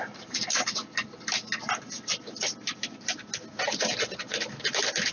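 A cloth rubbing over a metal cover panel, heard as a quick run of short, irregular scratchy strokes and light knocks as the panel is handled, with one sharper tap a little under a second in.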